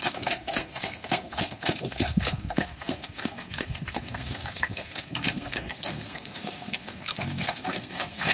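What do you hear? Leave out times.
A Kandorl sow eating feed from a trough, a fast, continuous run of wet chewing and smacking clicks.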